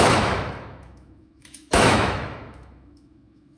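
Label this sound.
pistol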